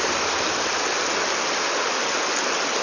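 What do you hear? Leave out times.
Shallow, rocky stream rushing steadily over and around boulders in small rapids.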